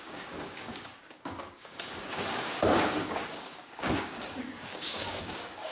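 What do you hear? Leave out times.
Two people grappling on a martial-arts mat, with shuffling feet and cloth moving.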